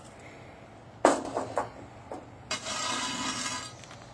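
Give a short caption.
Charcoal briquettes being picked off the lid of a 14-inch cast-iron Dutch oven.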